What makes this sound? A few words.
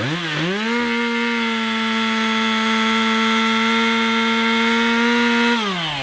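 chainsaw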